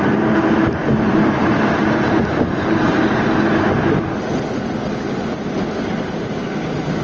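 Inside the cabin of a 2015 Ford Mustang EcoBoost driving with the windows down: wind and road noise rushing in over the steady hum of its 2.3-litre turbocharged four-cylinder engine, easing a little about three and a half seconds in.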